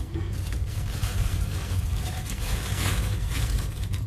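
Clear plastic takeaway food container being handled, its thin plastic crinkling and rustling unevenly for several seconds, over a steady low hum.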